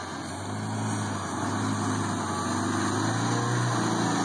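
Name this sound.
SUV engine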